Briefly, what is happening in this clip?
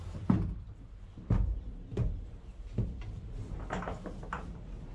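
Horse's hooves knocking on the floor and ramp of a horse trailer as it steps about.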